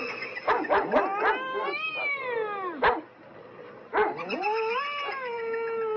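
A dog and a cat calling back and forth: long wavering howls and yowls that rise and fall in pitch, with short sharp yips between them.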